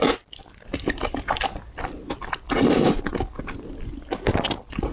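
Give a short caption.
A person slurping and chewing noodles.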